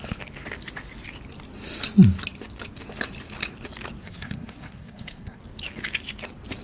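Close-miked chewing of soft seared A5 wagyu beef: wet mouth clicks and smacks as the meat is bitten and chewed, with a short falling 'mm' hum about two seconds in.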